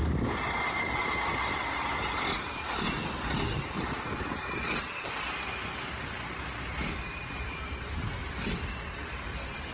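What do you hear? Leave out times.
Fire trucks' diesel engines running as they roll slowly past one after another.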